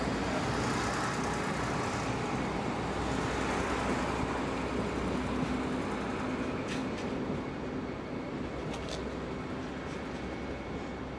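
Steady hum and rush of a regional passenger train standing at a station platform, easing off a little in the second half, with a few short sharp clicks about seven and nine seconds in.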